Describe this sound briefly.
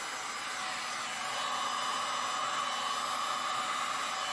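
Electric heat gun blowing hot air steadily over wet epoxy resin, a continuous rushing blow with a motor whine.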